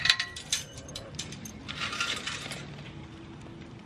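Light metallic clinking and jingling in quick, irregular clicks. It is loudest in the first second, with a second flurry about two seconds in.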